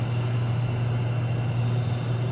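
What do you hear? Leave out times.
Steady low drone over the stage sound system, an even hum with a hiss above it, played as part of a dance performance's soundtrack.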